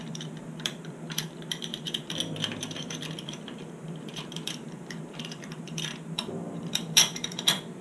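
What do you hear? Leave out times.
Scattered sharp metallic clicks, taps and clinks of a small metal hand tool and hardware being worked at the back of a Stratocaster-style electric guitar. The clicks come irregularly.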